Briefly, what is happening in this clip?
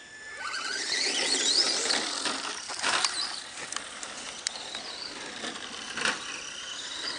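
Team Associated SC10 electric short-course RC trucks running.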